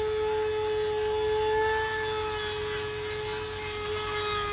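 Corded Dremel rotary tool running with a steady whine, its grinding stone held against the chain's depth-gauge links (rakers) to take them down. A hissing grind of stone on steel swells and eases as it bites the metal, strongest around two seconds in and near the end.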